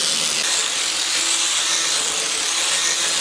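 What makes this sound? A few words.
power tool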